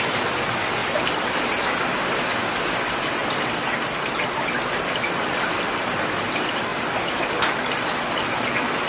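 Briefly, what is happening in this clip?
Heavy rain falling steadily, a dense even hiss of drops.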